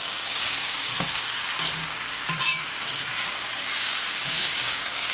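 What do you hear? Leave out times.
Shrimp fried rice sizzling against the bottom of a hot cast iron wok while a wooden spatula stirs and turns it, with occasional scrapes of the spatula on the pan.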